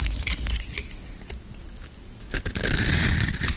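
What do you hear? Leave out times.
Knife blade carving into dry, crumbly bars of old soap, scraping and splitting off brittle shavings in repeated strokes.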